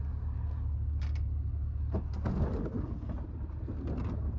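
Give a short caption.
A steady low engine rumble runs under intermittent clicks, clanks and rattles of ratchet straps and scrap metal being handled on a loaded pickup.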